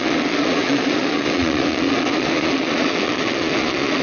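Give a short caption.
Steady outdoor background hiss with a constant low hum underneath, unchanging throughout.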